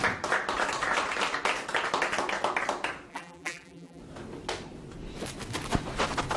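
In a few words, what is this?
applause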